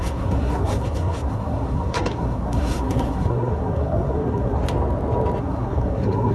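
Metal brake parts being handled and pressed onto a car's rear hub by gloved hands: faint scrapes and light clicks, with one sharp metallic click about two seconds in.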